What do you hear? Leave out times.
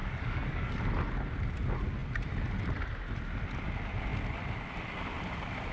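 Steady wind noise on the microphone of a riding fat-tyre e-bike, with the low rumble of its tyres rolling over packed snow.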